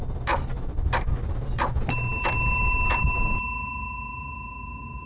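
A clock ticking about one and a half times a second over a low rumble. About two seconds in, a single elevator chime dings and rings on, fading slowly, and the ticks stop soon after.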